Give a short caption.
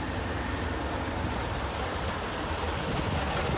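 EMD GP38-2 diesel-electric locomotive's 16-cylinder two-stroke EMD 645 engine running with a steady low drone while moving slowly with a string of covered hopper cars.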